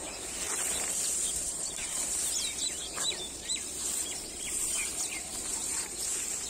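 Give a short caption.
Outdoor field ambience: a steady high-pitched insect drone that swells and fades, with scattered light clicks and rustles from footsteps and brushing through chilli plants, and a few faint bird chirps.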